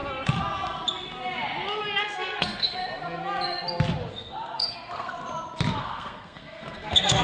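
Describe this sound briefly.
Basketball game sounds in a gymnasium: a ball bouncing repeatedly on the wooden court, with voices calling out through most of it, echoing in the large hall.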